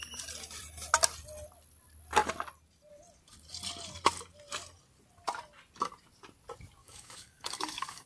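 Split firewood sticks knocking and clattering against each other as they are gathered and piled by hand, in a string of separate dry clacks.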